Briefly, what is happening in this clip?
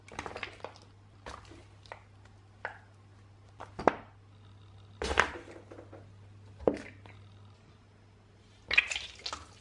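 A stiletto heel crushing things on a tile floor: toothpaste tubes squished.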